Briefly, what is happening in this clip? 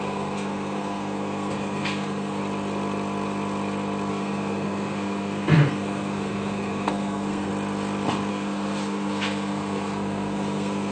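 Gemilai espresso machine's Italian vibratory pump humming steadily as it pulls two shots of espresso.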